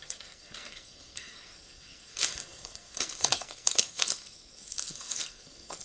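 Footsteps crunching over dry leaves, twigs and dead bamboo fronds, a run of irregular crackles that is loudest in a cluster a little past the middle.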